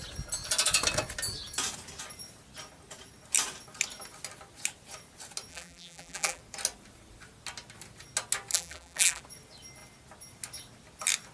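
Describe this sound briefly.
Socket ratchet wrench clicking in quick runs as the bolts and exhaust header nuts holding a motorcycle's refitted muffler are tightened.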